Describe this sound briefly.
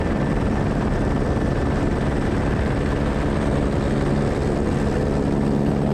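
Airbus H125 (AS350 B3) helicopter in flight, slowly bringing a sling load in to the drop point: steady rotor and turbine noise with an even low hum.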